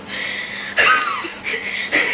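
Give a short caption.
Repeated sharp puffs of breath blowing out birthday candles, about six blows one after another.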